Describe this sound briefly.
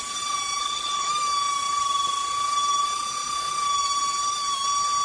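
Electric angle grinder running against the steel door panel of a classic Mini, grinding the paint off around dents down to bare metal before body filler.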